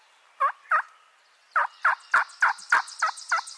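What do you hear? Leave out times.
Turkey yelping in a run of separate notes.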